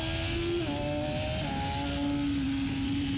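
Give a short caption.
BMW S1000RR's inline-four engine heard onboard at track pace. Its pitch rises under acceleration and falls back when the throttle is rolled off, several times.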